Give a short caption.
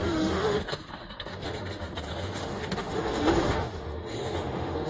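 Electric motor and gears of a scale RC rock crawler whining, rising and falling in pitch with the throttle, as the truck wades through shallow water with light splashing.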